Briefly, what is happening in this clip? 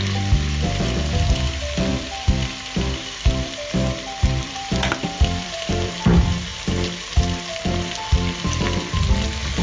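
Vegetables sizzling as they stir-fry in a stainless steel pot, turned over with a wooden spoon.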